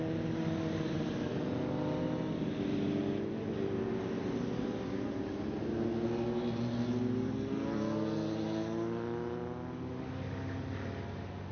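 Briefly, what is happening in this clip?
Motorcycles riding past one after another through a bend, each engine's pitch rising and falling as it accelerates and passes.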